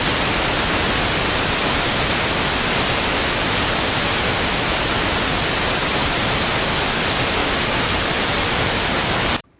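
Loud, steady hiss of television static, like a TV tuned to no channel. It cuts off suddenly.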